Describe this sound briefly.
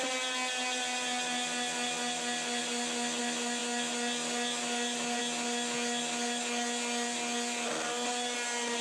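Electric pad sander with 100-grit paper running steadily over the wooden corner joints of a door frame, a steady motor hum with a sanding hiss. Its pitch wavers slightly a few times.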